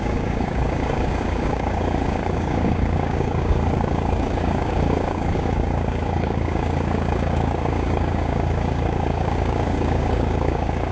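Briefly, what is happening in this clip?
Single-engine light airplane's piston engine idling steadily, with its propeller turning, heard close up from under the wing.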